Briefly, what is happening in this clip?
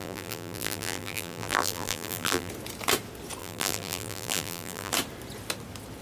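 Trading cards in rigid plastic holders clicking against one another as a stack is flipped through one card at a time.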